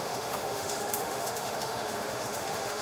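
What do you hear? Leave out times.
Battered redfish patties frying in a pan: a steady sizzle with faint scattered crackles.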